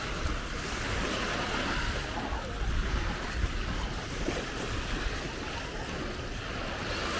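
Small waves lapping and breaking on a sandy beach, with wind rumbling on the microphone.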